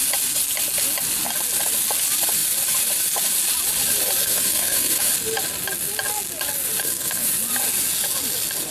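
Sliced new onions sizzling in a frying pan as they are stir-fried with chopsticks, the chopsticks clicking and scraping against the pan. The sizzle grows quieter about five seconds in.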